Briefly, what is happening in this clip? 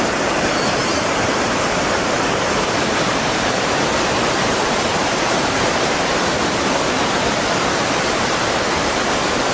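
Steady, loud rushing of tsunami floodwater, an even roar with no breaks.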